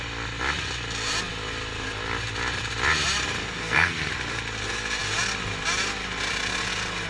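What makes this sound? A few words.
dirt bike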